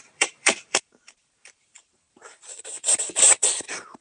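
Four quick, sharp clicks about a quarter of a second apart in the first second. Near the end comes a soft, brief rubbing hiss.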